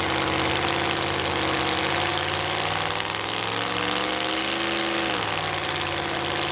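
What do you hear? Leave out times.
Cadillac engine of an old International mud-bog pickup idling while the truck sits stuck in the mud pit.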